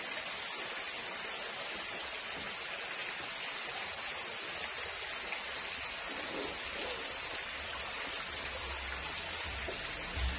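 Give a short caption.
Pool fountain jets spraying and splashing steadily into the water, a constant rain-like hiss.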